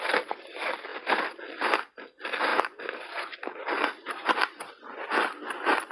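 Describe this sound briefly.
A mouthful of crunchy ice snowball coated in matcha powder being chewed.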